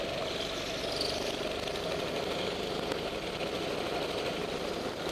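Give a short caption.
Go-kart engine running hard around the track, its pitch rising and falling with the throttle, with other karts' engines close by and brief high squeals now and then.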